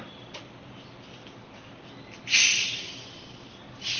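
Cap of a plastic cola bottle being twisted open, the carbonation gas hissing out in a loud burst that fades over about a second, then a second short hiss near the end. A few faint clicks near the start.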